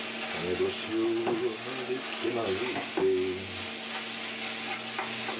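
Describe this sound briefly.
Rice sizzling as it stir-fries in a frying pan, stirred with frequent scrapes and clicks of a utensil against the pan over a steady frying hiss.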